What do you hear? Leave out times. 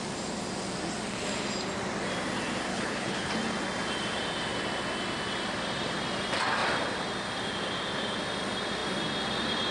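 Crawler crane engine running steadily under load while it holds a concrete pier cap.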